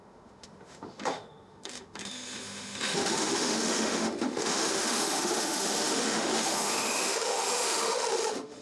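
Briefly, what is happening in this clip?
A few light clicks.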